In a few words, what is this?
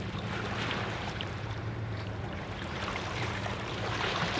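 boat engine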